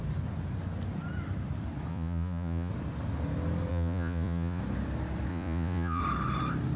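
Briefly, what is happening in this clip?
Motor vehicles driving through a flooded street, their engines a steady low rumble.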